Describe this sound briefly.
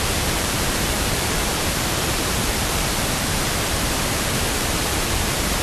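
Steady, fairly loud static hiss, even from low to high pitch and unchanging throughout, with no other sound in it.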